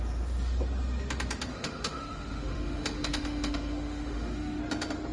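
Clicks and creaks of a travel trailer's entry door being handled on the way inside, with a steady hum coming in about one and a half seconds in.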